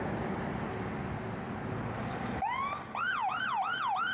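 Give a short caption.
A fire engine's diesel engine running as it pulls out.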